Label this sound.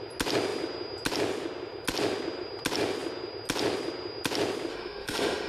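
rifle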